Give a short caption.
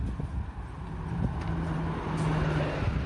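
A city bus passing close by on the road.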